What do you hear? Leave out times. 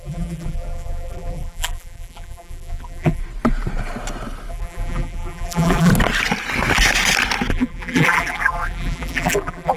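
Water sloshing and gurgling around a spearfisher's camera at or under the water, with scattered sharp clicks and knocks.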